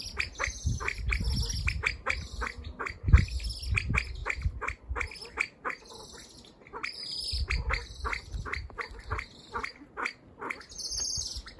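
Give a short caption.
Male kalij pheasant calling: long runs of rapid, guttural clucking notes, with sharper higher notes mixed in.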